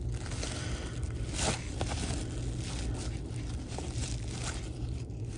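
Stack of 1992 Upper Deck football trading cards being flipped through by hand, the cards sliding and flicking against each other in faint, irregular rustles, one a little louder about one and a half seconds in.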